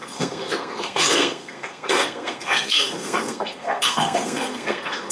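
Wet, noisy chewing and smacking of food in irregular bursts, with the scrape and clink of a fork on a plate; the loudest bursts come about a second, two seconds and three seconds in.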